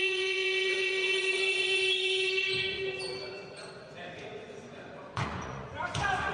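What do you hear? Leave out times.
Basketball game in a gym: the ball bouncing and sneakers squeaking on the hardwood floor, with players' shouts.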